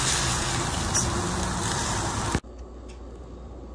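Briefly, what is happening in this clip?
Chicken thighs sizzling on a charcoal grill as teriyaki sauce is brushed on, with an occasional crackle from the coals or fat.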